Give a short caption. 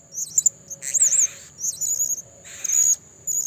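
Blue-crowned hanging parrot (serindit) calling.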